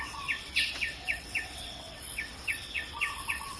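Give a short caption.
Forest birds calling.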